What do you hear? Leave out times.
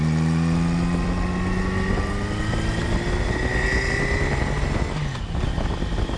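A 1982 Yamaha XJ750 Seca's air-cooled inline four running under way, heard from close to the bike.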